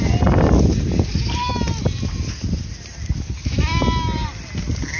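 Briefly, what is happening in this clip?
A large flock of sheep bleating, many calls overlapping.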